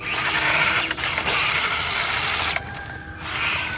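SCX24 micro crawler's small electric motor and gear drivetrain whirring under throttle, its stock tires spinning without enough grip on a loose dirt climb. The whir breaks off briefly about a second in and again for about half a second near three seconds.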